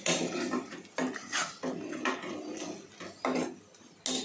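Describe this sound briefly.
Steel ladle stirring a wet tomato and chilli-powder masala in a nonstick pot: repeated scraping against the pan, with sharp clinks of metal on the pot.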